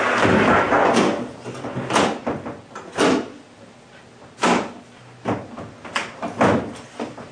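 A hard rifle case scrapes as it is shifted on a countertop. Then its locking latches are snapped open one after another, a string of sharp clicks about a second apart, with a few lighter clicks and knocks as the lid is lifted.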